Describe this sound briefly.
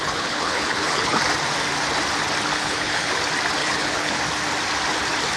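Shallow mountain river rushing steadily over a stony bed. A faint low hum runs underneath for most of it.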